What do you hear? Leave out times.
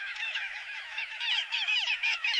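Many little gulls calling at once: a dense chorus of short, repeated, overlapping call notes.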